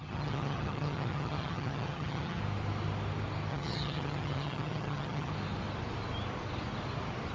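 Distant town traffic: a steady low hum of road vehicles that fades in at the start, with a brief high-pitched sound about halfway through.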